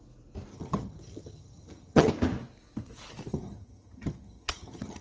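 A cardboard box being handled on a table: a run of irregular knocks and short scraping rustles, the loudest about two seconds in.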